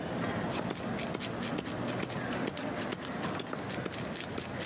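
A hand scaler scraping the scales off a whole fish: a quick, irregular run of sharp scratchy clicks, roughly three or four strokes a second.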